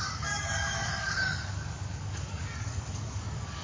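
A rooster crowing: one long call of about a second and a half, with another crow starting near the end.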